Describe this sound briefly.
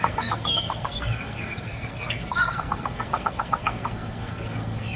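Hooded merganser hen calling to her brood in repeated rapid clucking trains, with thin peeping from the ducklings.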